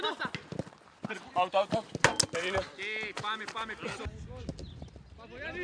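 Men shouting and calling out across a football pitch, mixed with sharp thuds of a football being kicked; the loudest strike comes a little over two seconds in.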